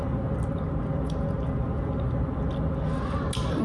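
A person chewing a mouthful of soft overnight oats, with faint wet mouth clicks over a steady room hum; a sharp lip smack comes near the end.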